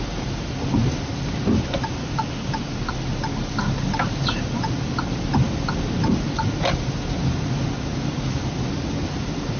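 Car turn-signal indicator ticking steadily, about three clicks a second, over the low hum of the engine and tyres on a wet road inside the cabin. A few louder knocks stand out, the loudest about five and a half and six and a half seconds in.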